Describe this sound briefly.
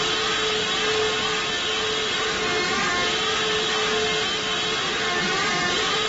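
Ear-rape style audio, deliberately distorted and played at the edge of clipping.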